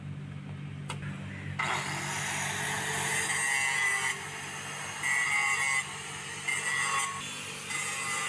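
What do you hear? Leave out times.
Stick-welding arc crackling on a steel pipe joint over a steady low hum.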